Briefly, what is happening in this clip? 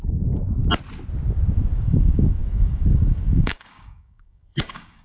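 Shotgun reports.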